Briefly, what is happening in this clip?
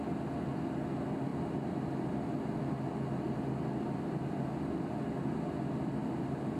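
Steady drone of an aircraft's engines and airflow heard inside the cockpit, with a few steady low hum tones.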